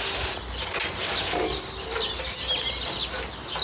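A long metal stovepipe knocking against the van's storage compartment as it is slid out, a sharp knock about a second in and another with a short metallic ring soon after. Songbirds chirp in the background.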